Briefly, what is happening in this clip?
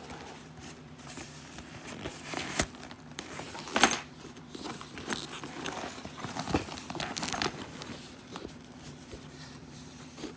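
Fabric diaper bag handled close to the microphone: its cotton denim shell and shiny red lining rustling and crinkling as it is turned and opened, with scattered sharp handling knocks and clicks.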